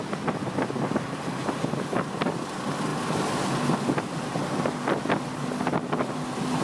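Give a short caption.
A car engine heard onboard while lapping a racetrack at speed, running hard with its pitch rising and falling as it accelerates and eases off. Wind noise and frequent short knocks run over it.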